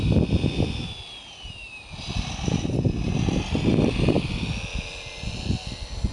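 Whine of a 1/14-scale radio-controlled Komatsu WA470-6 wheel loader's electric drive, falling in pitch early on as the machine slows and rising again as it moves off across the gravel. Gusts of wind buffet the microphone throughout, coming and going in low rumbles.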